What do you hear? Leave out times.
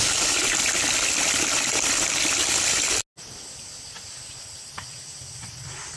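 Water trickling and splashing, changing abruptly several times.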